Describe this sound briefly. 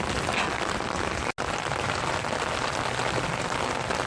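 Steady heavy rain falling on wet paving and into open tubs of water, with many separate drop hits.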